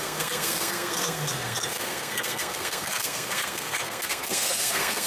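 Black marker pen writing on birch plywood: faint short scratchy strokes as letters and arrows are drawn, with one longer stroke near the end.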